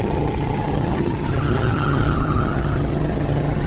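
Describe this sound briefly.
Kart engine heard from on board under racing load, its revs rising along the straights and dropping off into the corners several times, over a heavy low rumble.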